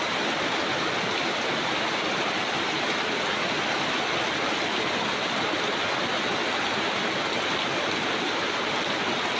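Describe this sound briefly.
Steady rain falling on the broad leaves of banana plants, an even hiss of water that holds at one level throughout.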